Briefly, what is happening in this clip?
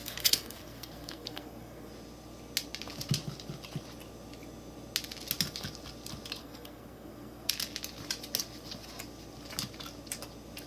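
Pug–chihuahua mix (chug) eating fast off the floor.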